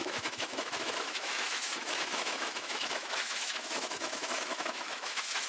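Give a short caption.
Loose, dry, grass-like upholstery stuffing being pulled and teased apart by hands in a chair seat: a continuous crackling rustle full of small clicks.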